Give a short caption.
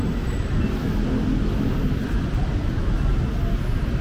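Steady low rumble of street traffic and vehicle engines, with no clear single event standing out.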